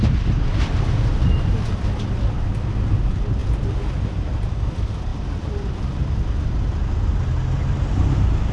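Steady low rumble of an open-sided airport shuttle tram on the move, with wind buffeting the microphone.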